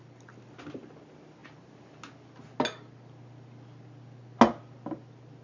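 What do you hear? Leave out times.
A handful of short, sharp knocks and clicks.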